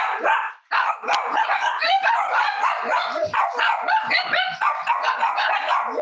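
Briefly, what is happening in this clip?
Several Cavalier King Charles spaniels barking. A few single barks come first.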